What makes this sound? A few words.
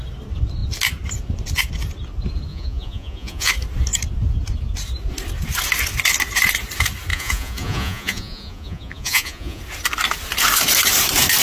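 plastic toy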